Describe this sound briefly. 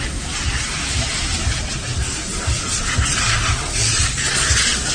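Wind buffeting a small camera's microphone: an irregular low rumble of gusts under a steady rushing hiss.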